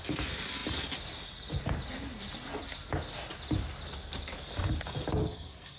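Slow, soft footsteps, dull thumps about once a second, with a brief rustle about half a second in and a faint steady hum underneath.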